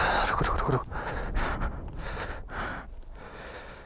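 Rapid, heavy breaths close to the microphone, about two a second, from someone short of breath in the thin air of a high mountain pass. Wind rumbles low on the microphone underneath.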